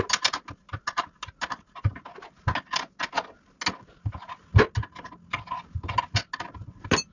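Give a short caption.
Hand tools and metal hardware clinking and knocking at irregular intervals, a run of sharp metallic clicks as parts are worked on at the front of a side-by-side.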